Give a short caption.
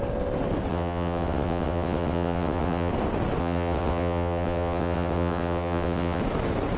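Steady wind rush over the rider's microphone on a 2023 Yamaha R1 at highway speed, with the bike's engine faint underneath as a thin steady hum.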